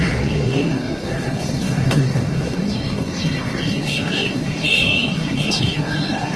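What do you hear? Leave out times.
House crows cawing at intervals.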